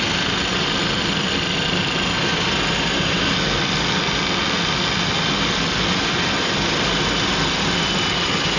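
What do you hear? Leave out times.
Milwaukee M18 Fuel cordless drill driving a hole saw through steel tubing in a billet tube notcher.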